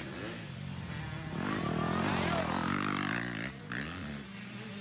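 Several motocross dirt bikes racing around a dirt track, their engines revving up and down in pitch as they shift through the gears. The loudest rev comes about two to three seconds in.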